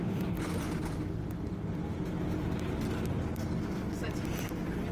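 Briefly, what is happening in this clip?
Mercedes-Benz Citaro C2 hybrid city bus standing at a stop with its diesel engine idling, a steady low rumble.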